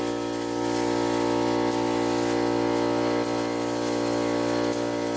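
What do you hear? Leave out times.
Spray gun hissing as clear coat is sprayed, broken by short gaps between passes.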